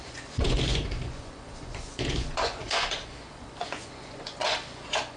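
Phones being handled on a tabletop: one heavy thud about half a second in, a brief rustle, then a few light clicks and knocks.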